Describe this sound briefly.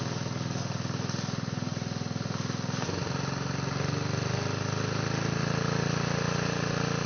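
Lawn mower's small petrol engine running steadily at high revs, now holding its speed after its carburettor diaphragm has been cleaned.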